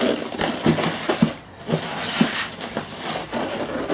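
Packaging being handled: a polystyrene foam insert pulled out of a cardboard box, rubbing and rustling against the cardboard and plastic wrap, with a few light knocks.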